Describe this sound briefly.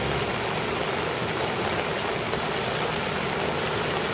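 Cars driving slowly through deep floodwater: a steady rush and splash of water.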